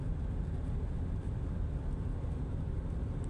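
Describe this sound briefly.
A car driving at highway speed: a steady low rumble of engine and tyre road noise.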